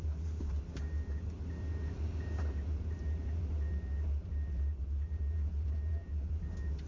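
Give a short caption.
Komatsu PC200 excavator's diesel engine running steadily with a deep rumble.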